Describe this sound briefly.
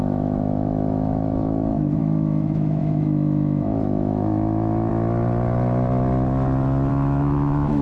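Honda CBR125R single-cylinder four-stroke engine running under way.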